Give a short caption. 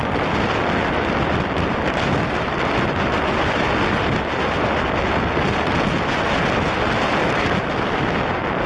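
Loud, steady wind buffeting on the microphone of a moving motorcycle, with the bike's engine running faintly underneath.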